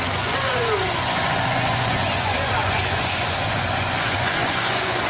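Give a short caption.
Demolition derby cars' engines running and revving, mixed with crowd voices and shouting.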